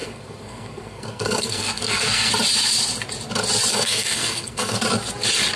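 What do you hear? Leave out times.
Long-bladed scissors cutting through brown kraft pattern paper: a run of repeated snips with the paper scraping and rustling.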